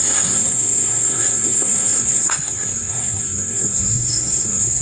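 Steady high-pitched insect chorus, unbroken throughout, with a single sharp click about halfway through.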